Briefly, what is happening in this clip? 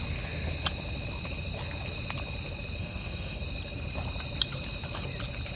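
Steady high-pitched chorus of night insects, with scattered small clicks and smacks of people eating fried food with their hands.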